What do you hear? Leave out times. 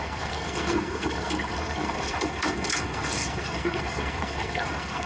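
Muddy water trickling and flowing steadily into a partly blocked culvert, with a few sharp knocks and splashes as branches are handled in the water.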